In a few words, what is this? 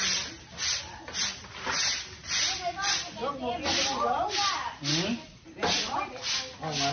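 broom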